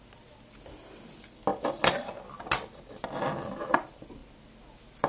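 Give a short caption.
Plastic Lego bricks of a three-piece puzzle clicking, knocking and rubbing against each other as the pieces are slid apart, handled and put back together.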